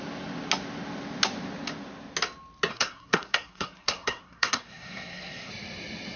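Sharp strikes of a metal hand tool on rock: a few single blows spaced well apart, then a quick run of about ten blows at roughly four a second, ending a little before the last two seconds.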